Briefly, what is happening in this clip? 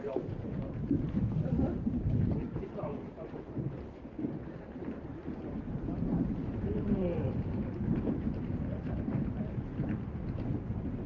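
Indistinct chatter of people walking past close by, over a steady low background noise.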